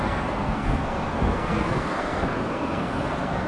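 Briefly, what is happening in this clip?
Road traffic on a nearby suburban street.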